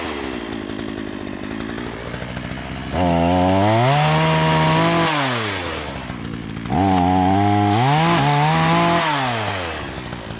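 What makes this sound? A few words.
chainsaw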